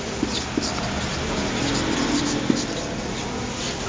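Marker pen writing on a whiteboard: faint squeaks and light taps of the tip on the board as a few words are written.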